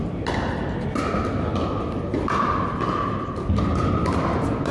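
Pickleball paddles hitting the plastic ball in a rally: about six sharp pops, roughly a second apart.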